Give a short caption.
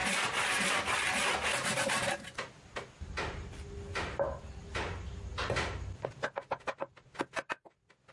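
Hand saw cutting pale wood in quick back-and-forth strokes.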